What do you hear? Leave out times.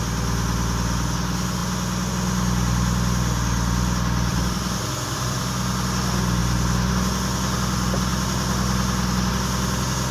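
A vehicle's engine runs steadily as it drives slowly over rough ground, heard from inside the cab.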